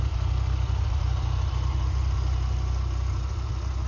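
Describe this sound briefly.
1994 Dodge Viper RT/10's 8.0-litre V10 idling steadily, heard close at the open engine bay.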